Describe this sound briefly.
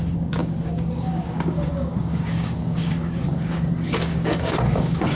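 Cardboard packaging being handled: a white box slid out of its sleeve and its lid flap opened.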